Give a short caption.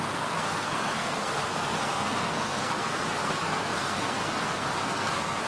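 Fan running at a constant speed.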